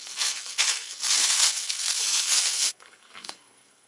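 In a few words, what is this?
plastic bag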